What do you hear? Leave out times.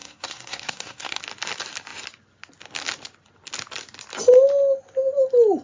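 Plastic wrapper crinkling and rustling as a small packaged item is handled, with scattered clicks.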